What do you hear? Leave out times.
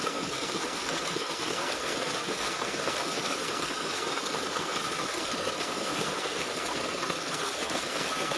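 River water gushing fast over a rock close to the microphone, a loud, steady rush.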